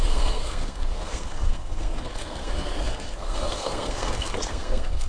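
Wind buffeting the microphone as a steady low rumble, while a 36-volt electric kids' ATV drives across grass.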